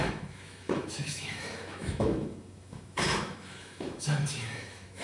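A person doing burpees on a rubber floor mat: repeated thuds of hands and feet landing as he drops to a plank and jumps back up, with hard breathing between them, about two reps' worth.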